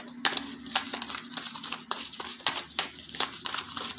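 A deck of cards being shuffled by hand: a quick, irregular run of light snaps and flicks of card edges.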